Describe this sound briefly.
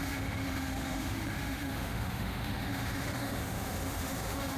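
Radio-controlled speedboat's motor running steadily as the boat circles on the water: a steady hum whose pitch wavers slightly.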